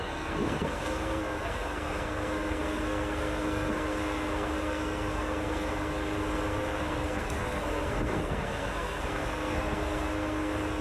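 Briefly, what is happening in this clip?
Truck engine running steadily to drive the hydraulic cranes of a Hammar 195 HB truck-mounted sideloader as it lowers a 20 ft container onto its deck, a steady droning hum.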